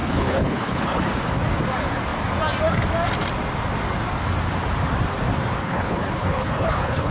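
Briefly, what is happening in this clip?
Steady road traffic noise.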